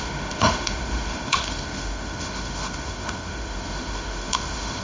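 A few short, sharp clicks: a loud one about half a second in, another about a second later and a faint one near the end, as a penknife cuts the squashed end off a thin RG179 coax cable.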